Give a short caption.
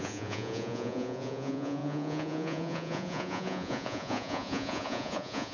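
A steam-hauled passenger train passes close by.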